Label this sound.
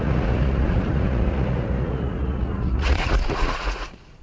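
model airplane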